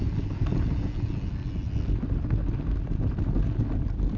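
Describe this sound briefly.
Wind rushing over the microphone while riding a mountain bike: a steady, loud low rush with no let-up.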